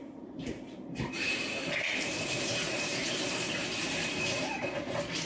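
Water running from a kitchen tap, starting about one and a half seconds in and running steadily for several seconds before stopping near the end, with one sharp knock shortly after it starts.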